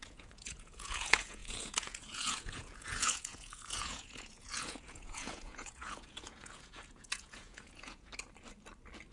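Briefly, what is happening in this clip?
Close-miked biting and chewing of crispy BBQ Golden Olive fried chicken, the batter crust crackling and crunching with each bite and chew.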